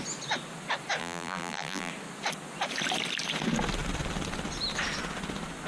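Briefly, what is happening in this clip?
Babblers bathing in a water bowl.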